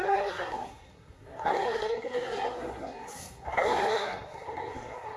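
California sea lions barking: three loud calls about two seconds apart, each lasting around a second.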